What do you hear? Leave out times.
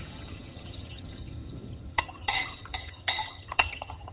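Metal slotted spatula clinking and scraping against a glass bowl, stirring a flour-and-water slurry that is being poured into the wok a little at a time so it does not form lumps.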